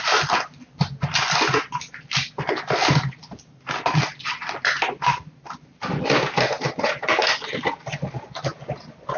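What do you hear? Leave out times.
Hockey card packs being torn open and handled: irregular rustling and crinkling of the pack wrappers and cards in short bursts.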